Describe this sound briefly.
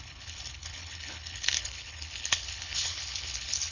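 Flour-dredged cube steaks sizzling and crackling in hot vegetable oil in a cast iron pan, getting louder as more steaks are laid in, with a few light clicks.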